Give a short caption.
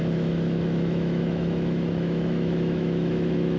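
Motorcycle engine running hard at a steady, high pitch. Its note dips briefly and climbs back a few times as the rider eases off and gets back on the throttle.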